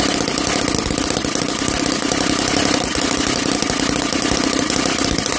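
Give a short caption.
Enjomor Whippet 10cc single-cylinder four-stroke side-valve model engine running steadily on glow fuel, a fast even stream of firing knocks and valve clatter.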